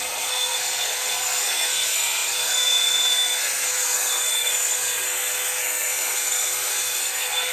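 Hot Tools One Step hot-air brush running, its fan motor blowing with a steady whine as the brush is worked through the hair.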